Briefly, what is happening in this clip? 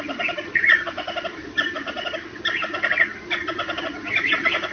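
Chukar partridges calling: overlapping runs of fast, repeated clucking notes that go on without a break.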